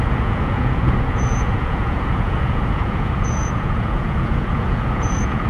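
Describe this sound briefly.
Steady low rumble of road traffic.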